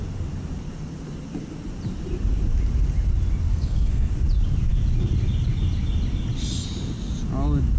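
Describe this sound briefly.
Wind buffeting the microphone.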